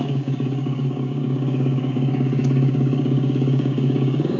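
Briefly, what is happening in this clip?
Simulated two-stroke moped engine sound played through the speaker of a universal e-bike sound generation module.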